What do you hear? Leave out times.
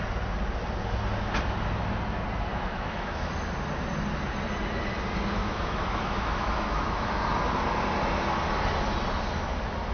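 Road traffic at a busy intersection: a steady wash of passing cars.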